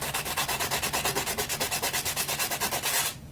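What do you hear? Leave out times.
Coarse sandpaper rubbed quickly back and forth over soft pine knife scales, hand-shaping the handle.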